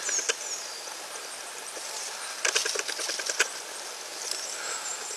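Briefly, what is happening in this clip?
Two bursts of crackling rustle.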